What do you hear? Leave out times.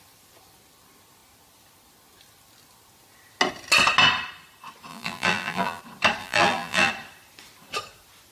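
Ceramic plates and cups clinking and clattering against each other in a kitchen sink as they are washed by hand.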